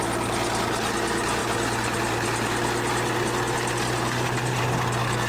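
Diesel engine of an old 20-ton crawler bulldozer running steadily under load as the dozer pushes over a thorn tree, with a constant low hum.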